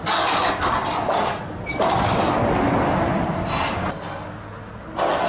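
Hydraulic scrap shear on a wheeled excavator biting through a steel highway guardrail: several separate bursts of metal creaking and tearing over the steady hum of the excavator's engine.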